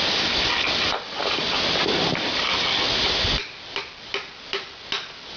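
A screwdriver prying and scraping at a small piece of wood glued onto a ceramic tile, testing how well the glue holds. It makes a run of sharp clicks and knocks, and near the end four separate clicks come about half a second apart.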